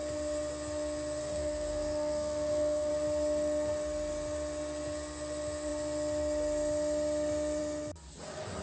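CNC router spindle running with a steady high whine and hiss while a 90° V-bit engraves wood; the whine cuts off suddenly about eight seconds in.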